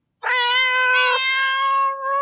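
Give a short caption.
Domestic cat meowing again and again.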